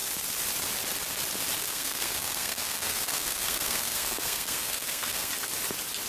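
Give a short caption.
Chopped onions sizzling in hot oil with cumin seeds in a frying pan, stirred with a wooden spatula.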